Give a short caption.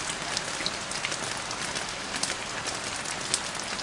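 Steady rain falling into a puddle: a dense, even hiss of drops with many separate small drop splashes standing out.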